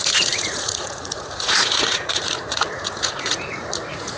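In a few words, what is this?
plastic bottle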